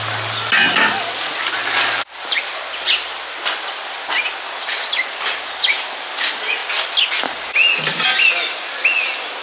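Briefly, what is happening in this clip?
Light clinks and knocks of a porcelain teapot, its lid and a cut-glass dish of loose black tea being handled at a brass samovar.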